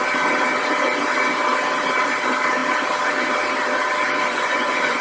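Steady hiss with a few faint, unchanging hum tones: the background noise of a room recording.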